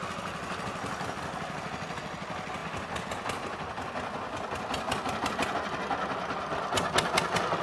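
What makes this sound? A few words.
boat engine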